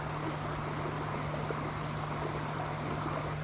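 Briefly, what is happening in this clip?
Wind buffeting the microphone.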